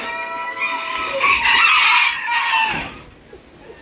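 Rooster crowing: one long drawn-out note that falls slightly in pitch, then a louder, rougher stretch, dying away about three seconds in.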